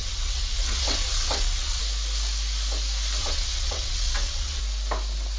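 Squid pieces sizzling in oil in a nonstick wok over high heat, with a wooden spatula stirring and scraping the pan in short strokes about every half second to second, over a steady low hum. The high heat is meant to drive the water out of the squid.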